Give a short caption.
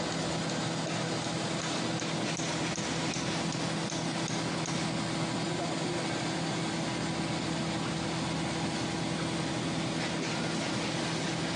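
Steady hum of heavy machinery running.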